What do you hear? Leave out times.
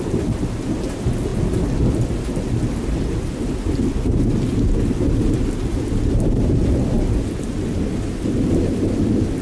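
Rain falling with thunder rumbling through it.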